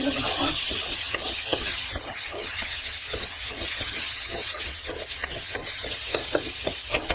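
Tomato and spice masala sizzling in hot oil in a metal kadhai while a metal ladle stirs it, scraping against the pan a few times a second.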